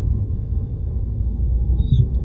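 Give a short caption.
Low, steady cabin rumble of a car's engine and road noise, heard from inside the car as it creeps along in slow traffic.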